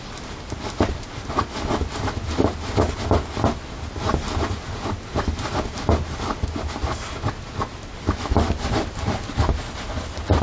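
Small dog wriggling and rolling on its back, its body and legs rubbing and bumping against the surface it lies on: irregular soft knocks and rustling, busiest in the first half.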